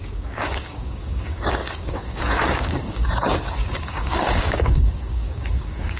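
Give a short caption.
Footsteps crunching through dry leaf litter and twigs on a forest floor, with leaves rustling.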